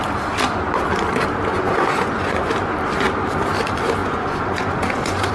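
Unboxing handling: items lifted out of a cardboard box and set down on a table, with scattered light knocks and taps and some rustling of packaging.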